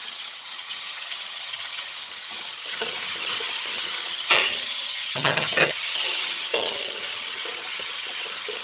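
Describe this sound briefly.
Blended dried-chili paste sizzling steadily in hot oil in a wok, stirred with a metal spatula.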